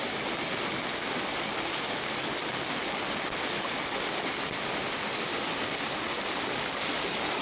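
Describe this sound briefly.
Floodwater rushing along a street in a steady, even rush.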